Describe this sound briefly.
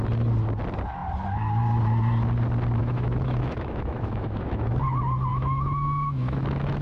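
Car engine heard from inside the cabin, rising and falling in pitch again and again as the driver accelerates and lifts between cones on an autocross course. The tires squeal briefly in the corners several times.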